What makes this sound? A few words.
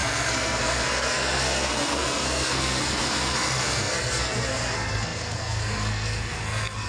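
wheel loader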